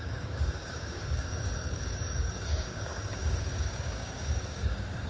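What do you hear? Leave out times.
Night insects calling in a steady high-pitched drone over a low rumble.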